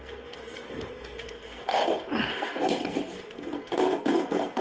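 Kitchen utensils and small containers clinking and knocking at a granite countertop as ingredients are spooned into a saucepan: a quick, uneven series of sharp clicks and knocks starting about two seconds in.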